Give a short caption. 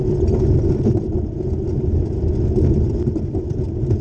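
Gravity (soapbox) kart with no engine rolling fast downhill on asphalt, heard from onboard.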